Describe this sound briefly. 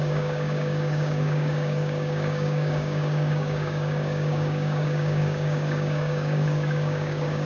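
Candy front-loading washing machine running mid-cycle, its drum turning laundry in sudsy water, with a steady hum and water swishing.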